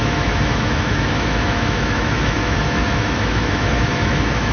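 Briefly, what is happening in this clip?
Liebherr 500-ton crane's diesel engine running steadily under load as it holds and lowers a large steel vessel, a constant drone with a low rumble and several steady tones.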